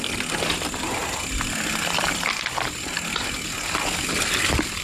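Mountain bike rolling over a loose, stony trail: tyres crunching over rocks, with many scattered sharp clicks and rattles from the bike.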